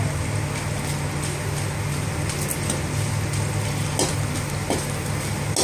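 Dried red chillies frying in a little hot oil in a metal kadai, a steady sizzle, stirred with a perforated metal ladle that clicks and scrapes against the pan a few times in the second half.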